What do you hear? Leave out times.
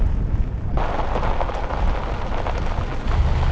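Wind buffeting a microphone mounted on the hood of a pickup truck, with tyre and road noise from driving a gravel road.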